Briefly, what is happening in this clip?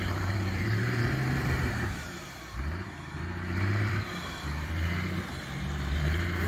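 Toyota Land Cruiser HDJ80's straight-six diesel engine under load off-road.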